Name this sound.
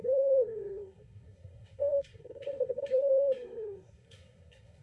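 dove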